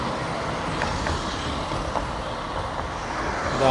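Road traffic going by: cars and a motor scooter passing on a two-lane road, giving a steady engine and tyre noise.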